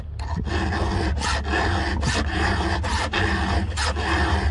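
Round chainsaw file rasping across the cutter teeth of a chainsaw chain in repeated hand strokes, sharpening the chain.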